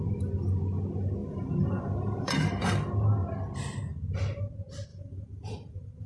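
Steel spatula scraping and stirring potatoes and fenugreek leaves in a stainless steel karahi, then the steel lid set down on the pan with a sharp metal clink about two and a half seconds in and another just after, followed by a few lighter taps as the lid is settled. The pan is being covered to cook slowly on dum. A low steady hum sits underneath.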